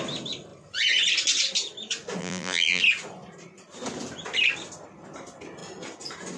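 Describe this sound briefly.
Indian ringneck parakeets flapping and fluttering in wire aviary cages, in repeated irregular bursts of wingbeats, mixed with short sharp squawks and chirps.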